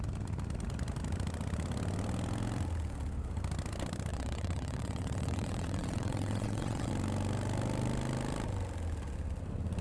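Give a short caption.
Vintage Harley-Davidson V-twin motorcycle engine pulling away and riding, its low rumble swelling and rising several times as it accelerates through the gears, with wind noise on the rider's camera microphone at road speed.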